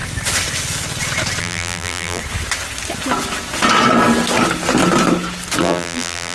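Crinkling of a plastic instant-noodle packet and dry noodles being broken and dropped into a stainless-steel bowl. A short pitched, voice-like sound is the loudest part, from about three and a half to five and a half seconds in.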